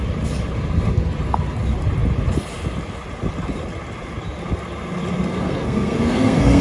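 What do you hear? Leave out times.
Paccar 12.9-litre inline-six diesel in a Kenworth T700 semi truck running, its revs climbing and dropping back several times.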